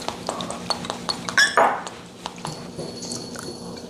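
Small clicks and clinks of measuring spoons and spice containers against a bowl as seasonings are spooned in, with one short louder sound about one and a half seconds in, over a faint steady hum.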